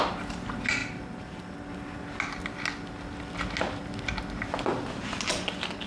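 A scattering of short clicks and rustles from handling a plastic food packet and a luggage scale's nylon strap and metal hook as the strap is fitted around the packet.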